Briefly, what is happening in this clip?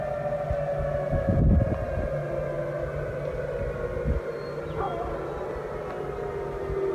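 Outdoor tsunami warning siren sounding one long, steady tone that slowly falls in pitch.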